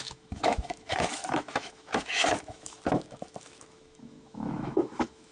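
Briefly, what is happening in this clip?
Plastic shrink-wrap crinkling and tearing and cardboard rustling as a sealed trading-card hobby box is cut open and unwrapped, in irregular bursts of handling noise with short pauses between, over a faint steady hum.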